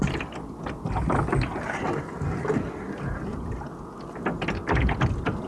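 Canoe paddle strokes in the water: splashing and dripping as the wooden-shafted paddle dips, pulls and lifts, with short sharp spatters scattered through it, busiest near the end.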